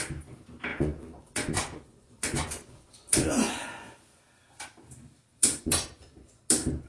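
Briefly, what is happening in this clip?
Irregular sharp clicks and knocks of a hand screwdriver driving a screw through a bathroom exhaust fan's sheet-steel housing into the wood above, with the housing rattling as it is worked.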